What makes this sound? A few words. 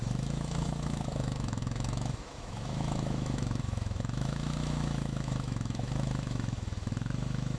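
motorcycle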